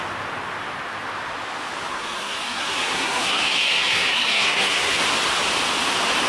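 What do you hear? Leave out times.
Shinkansen bullet trains passing at high speed: a steady rush of air and wheel noise.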